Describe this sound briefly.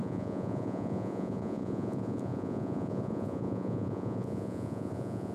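Steady background noise inside a convenience store: a dense, even hum with a few short faint tones mixed in.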